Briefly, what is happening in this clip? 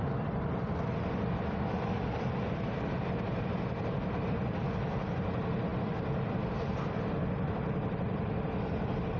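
Steady road, tyre and engine noise heard from inside a moving car, a constant low rumble with no breaks.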